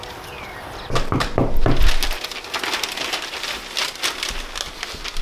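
Crinkling and rustling as something crumpled is handled in the hands. The loudest part is a cluster of sharp knocks and rustles lasting about a second, starting just over half a second in, with quieter crackling after it and a single click near the end.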